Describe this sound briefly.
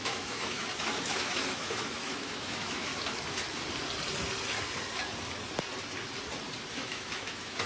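Steady rain falling on pavement and a roof, an even hiss with scattered sharp ticks of drops.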